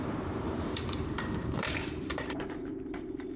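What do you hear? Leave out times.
Skateboard wheels rolling on concrete.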